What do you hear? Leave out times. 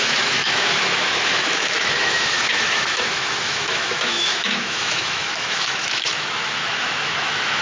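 Steady hiss and bubbling of broth boiling in large steaming stock pots, with scattered clinks of a metal ladle against the pot and bowls.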